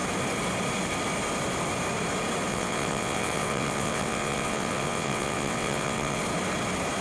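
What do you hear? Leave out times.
Steady sizzle and burner roar of chicken pieces deep-frying in a large kadai of oil over a gas flame, unchanging throughout.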